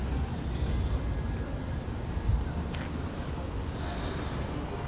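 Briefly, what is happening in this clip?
City street ambience with traffic passing.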